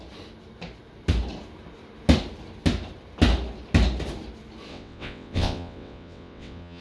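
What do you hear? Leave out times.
Boxing gloves smacking a sideways-strung double-end bag (kangaroo bag): sharp strikes in quick, uneven flurries with short pauses between.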